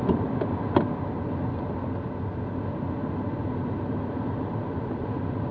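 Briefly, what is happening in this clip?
Steady rush of air past an Antares sailplane's cockpit in gliding flight.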